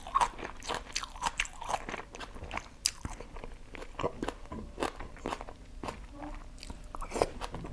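Person chewing a mouthful of instant noodles with beef and water spinach: a run of irregular quick wet mouth clicks and smacks.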